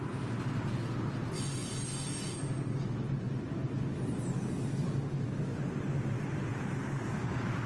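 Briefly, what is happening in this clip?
Freight train of covered hopper wagons rolling across a railway bridge: a steady, loud rumble of wagon wheels on the rails.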